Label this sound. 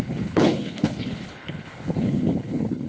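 rifle shot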